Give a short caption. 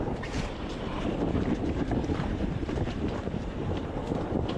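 Wind buffeting the microphone over a dirt bike's engine, with a few sharp knocks.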